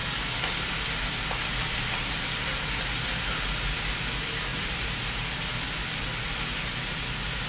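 Sliced onions, green chillies and capsicum sizzling steadily in oil in a frying pan.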